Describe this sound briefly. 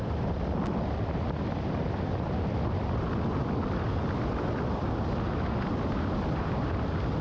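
Wind rushing over a helmet-mounted GoPro Hero 5 on a road bike descending a steep hill at high speed.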